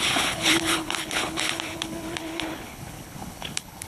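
A mosquito whining close by for about two seconds in a steady, even tone, with sharp clicks scattered around it.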